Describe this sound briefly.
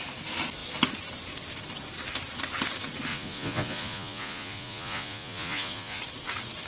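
Beef steak sizzling and crackling on a hot charcoal grill grate.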